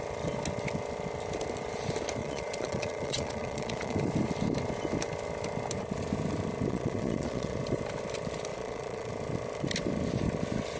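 A boat engine running steadily, a constant even hum, with wind rumbling on the microphone and a few light clicks.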